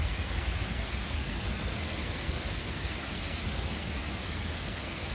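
Heavy wind-driven rain pouring down in a thunderstorm: a steady rushing hiss with a low rumble of wind underneath.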